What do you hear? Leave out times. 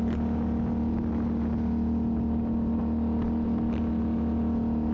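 ATV engine running steadily under way.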